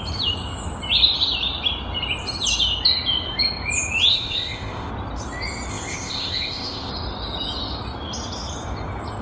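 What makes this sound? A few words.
bird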